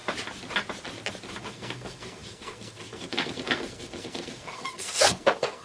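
Milan eraser rubbing on graph paper, erasing soft B-grade pencil graphite: a run of faint quick scrubbing strokes, then a louder swish about four and a half seconds in.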